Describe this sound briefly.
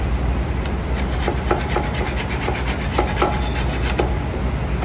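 A flathead screwdriver scraping metal on metal, rubbing rust and grime off the pad seating surfaces of a Bendix air disc brake caliper so the new pads will slide in easily.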